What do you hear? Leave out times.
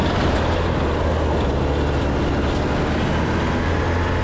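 A Porsche 944's four-cylinder engine is heard from the outside of the car, running at fairly steady revs with a slowly drifting pitch, over the rush of tyres on loose dirt.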